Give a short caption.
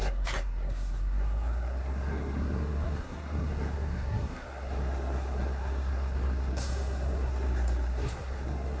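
Stinger Stacker 8500 bale stacker's engine running steadily, heard from inside its cab as a loud low drone.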